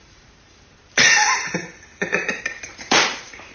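A man laughing hard in a few sudden bursts, with coughs mixed in, starting about half a second in.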